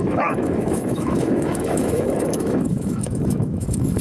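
Dogs play-wrestling: one dog gives a single short yip about half a second in, over the steady scuffle of the tussle.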